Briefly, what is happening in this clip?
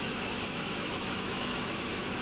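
Nilgiri Mountain Railway toy train under way, its steady running noise heard from aboard a carriage.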